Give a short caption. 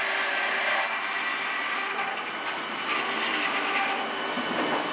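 Cooper sawmill saw running and cutting through a small log fed on a sharp-chain conveyor, a steady loud whirring rush of blade and wood.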